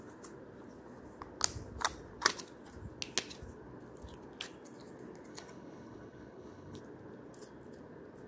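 Sharp plastic clicks and taps as a small clear plastic slime tub is handled and opened, four loud ones between about one and a half and three seconds in, then fainter scattered clicks as the green slime is taken out, over a steady low hiss.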